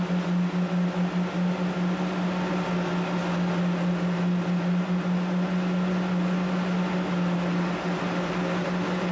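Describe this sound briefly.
TGV Atlantique electric power cars standing idle at a station platform, their on-board equipment giving a loud, steady low drone with a slight fluttering pulse and fainter higher steady tones above it.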